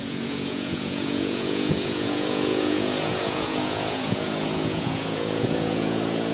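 A small engine running steadily, getting a little louder toward the middle and easing off near the end.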